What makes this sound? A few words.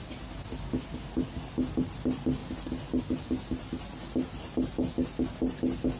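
coloured pencil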